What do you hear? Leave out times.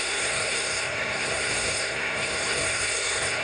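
Bench grinder motor running steadily while a small nagasui agate stone is pressed against its spinning wheel, making a continuous gritty grinding hiss as the stone is shaped into an oval.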